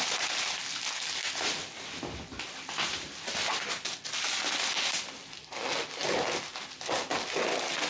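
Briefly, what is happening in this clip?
Parcel packing material being pulled out and handled, crumpling and crinkling.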